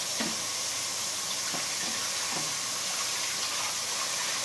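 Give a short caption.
A few knocks and clatters.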